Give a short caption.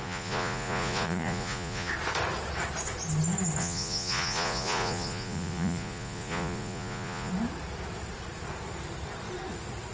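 Insects droning steadily at a high pitch, with a few soft clicks and knocks scattered over it.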